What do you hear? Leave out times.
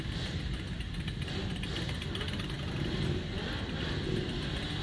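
Several motorcycle engines running at low revs, a group of bikes pulling away one after another.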